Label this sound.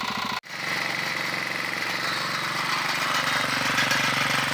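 water pump engine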